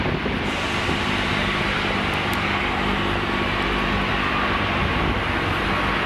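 Steam locomotive 70000 Britannia working a train slowly, with a steady loud hiss of steam from its open cylinder drain cocks over a low, even rumble.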